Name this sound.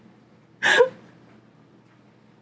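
person coughing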